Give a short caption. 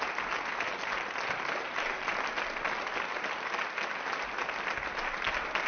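Large theatre audience applauding steadily, a dense, even patter of many hands clapping.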